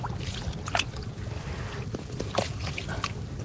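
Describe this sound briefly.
A hand groping through shallow muddy water in a grassy ditch, feeling for fish: water sloshing and trickling.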